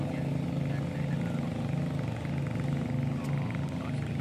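A small engine running steadily, with a regular low throb.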